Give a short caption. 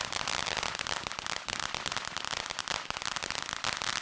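Crystal Geyser ground fountain firework spraying with a faint hiss.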